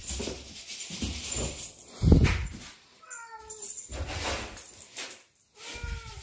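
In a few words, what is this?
cat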